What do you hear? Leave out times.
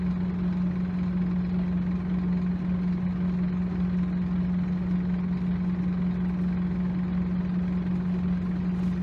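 Scania OmniCity bus's diesel engine running steadily, heard from inside the passenger saloon: a constant low hum that holds one pitch throughout.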